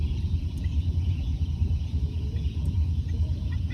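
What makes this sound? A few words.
birds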